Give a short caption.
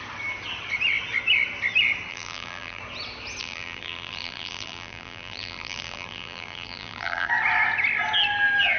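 Chickens calling.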